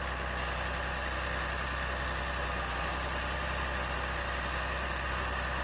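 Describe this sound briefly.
John Deere 8310 tractor's six-cylinder diesel engine running steadily as it drives a Grimme SE 150-60 twin-row potato harvester, whose machinery runs along with it. The sound is an even, unbroken drone with a few higher steady tones above it.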